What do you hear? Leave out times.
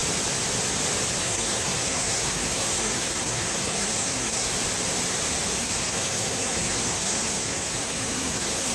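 Steady rushing of the Great Falls of the Passaic River, a large river waterfall.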